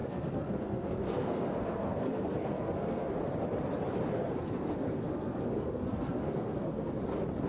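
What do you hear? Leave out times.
Steady, loud rushing wind noise on the microphone, without distinct events.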